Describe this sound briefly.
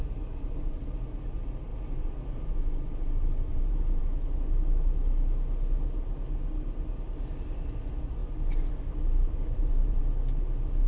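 Car driving slowly, heard from inside the cabin: a steady low engine and tyre rumble with a few faint clicks.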